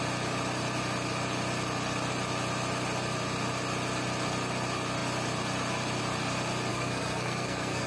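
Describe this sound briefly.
United Power 3300-watt portable gas generator's engine running at a steady speed, a constant engine drone with a held hum.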